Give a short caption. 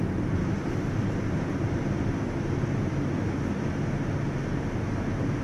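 Cabin noise inside a taxiing Boeing 787-9: a steady low rumble of the GEnx engines and the jet rolling on the taxiway.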